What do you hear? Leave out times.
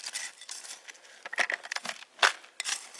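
Metal hand trowel scraping and digging into stony soil, with soil dropped into a plastic bucket: irregular scrapes and clinks.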